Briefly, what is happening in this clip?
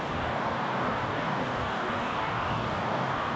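Steady outdoor park ambience by a lake: an even wash of background noise, with faint bird chirps and distant voices.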